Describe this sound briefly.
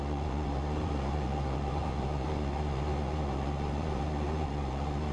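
Cessna 172's single piston engine and propeller running at a steady speed: a constant drone of several low tones that holds its pitch throughout.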